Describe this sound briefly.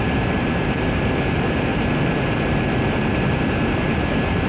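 Electric motor and propellers of a small remote-controlled aircraft running steadily in flight, picked up by its on-board camera: a constant high whine over a dense rush of wind and propeller noise.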